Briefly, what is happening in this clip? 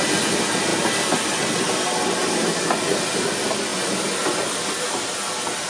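NGG16 Garratt steam locomotive No. 143 hissing steam as it pulls slowly out.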